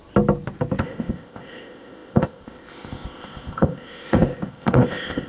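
Irregular knocks and clicks of a long-reach lockout rod tapping and scraping against the car's interior door panel and armrest while fishing for the door's unlock button. A quick cluster comes about half a second in, then single knocks every second or so.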